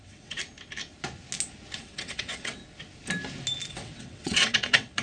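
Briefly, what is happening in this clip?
Small metal clicks and clinks from a Colchester lathe's 120-tooth change gear being worked off its stud by hand, the nut and gear knocking against the stud and gear train.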